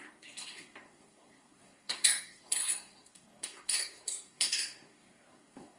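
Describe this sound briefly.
Small hard objects clinking and knocking as they are handled and set down.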